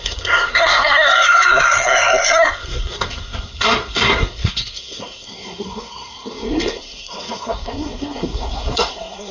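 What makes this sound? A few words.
rooster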